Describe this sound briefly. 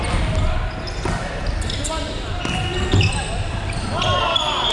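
Indoor volleyball play in a large, echoing hall: the ball is struck and bounces, and players' voices call out over the court.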